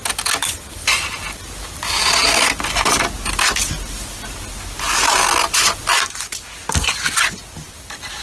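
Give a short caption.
Scissors snipping through printed paper in a series of cuts, with sheets of paper slid and shuffled about on a cutting mat between the cuts.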